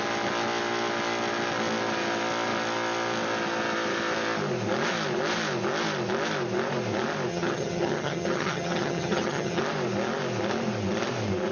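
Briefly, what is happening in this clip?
MV Agusta three-cylinder racing motorcycle engine warming up, running at a steady speed.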